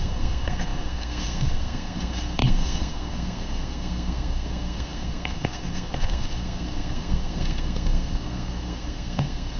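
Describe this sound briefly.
Apple Pencil's bare plastic tip tapping and stroking on an iPad Pro screen covered with a paper-texture film: irregular sharp taps with soft scratching between them.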